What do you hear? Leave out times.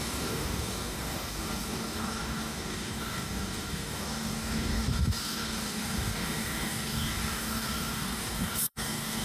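Class 387 electric multiple unit standing at the platform, its equipment giving a steady low hum over a rumble.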